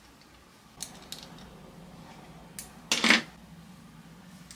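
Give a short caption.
Metal pin-curl clips being taken out of hair: a few light clicks.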